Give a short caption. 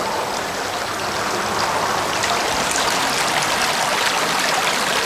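Shallow river rushing steadily over stones.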